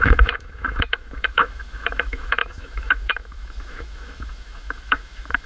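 Irregular sharp clicks and taps, a few a second, over a low wind rumble.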